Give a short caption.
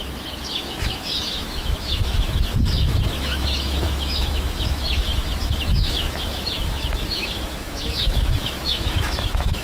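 A faint, continuous chorus of rapid high chirps from outdoor wildlife, with a few soft low thumps on the microphone.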